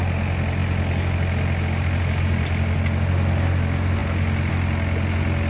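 Heavy dump truck's diesel engine running steadily at a low, unchanging pitch as the truck moves slowly over soft dirt. Two faint clicks about two and a half seconds in.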